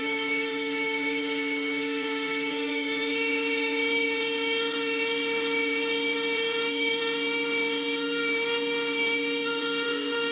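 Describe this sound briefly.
MWR-JGS mini grooving tool running under load while it cuts serration grooves into a 2.5-inch tube hole in a boiler-drum tube sheet. Its motor whines steadily over a constant hiss.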